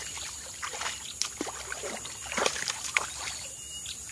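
Irregular short splashes and sloshes at the water surface, where a snakehead strikes and thrashes on a soft-frog lure.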